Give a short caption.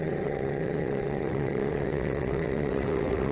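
Rental kart engine heard from the driver's seat, running steadily under throttle with its pitch rising and falling through the lap.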